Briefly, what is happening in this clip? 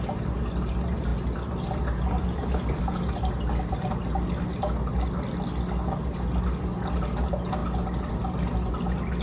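Aquarium disc air stone bubbling steadily underwater, a fine continuous fizzing and dripping, over a low steady hum.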